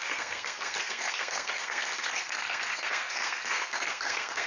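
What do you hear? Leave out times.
A small seated audience applauding: steady, dense clapping of many hands with no letup.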